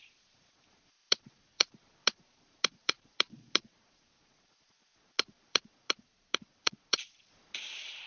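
Sharp, short clicks over near silence, in two runs of about three a second: seven clicks, a pause of a second and a half, then six more. Near the end a hiss comes in and fades away.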